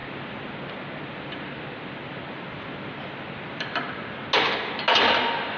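Two loud metallic clanks about half a second apart, each with a short ringing decay, as a steel ring spanner is put down on a lathe's sheet-metal chip tray, preceded by a few light clicks of the spanner on the bolt.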